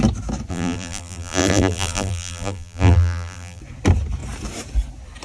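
Hard plastic knocks and scrapes from a Starlink Mini dish and its mount being handled and fitted into place. There are about four sharp knocks spread over a few seconds, the loudest about three seconds in.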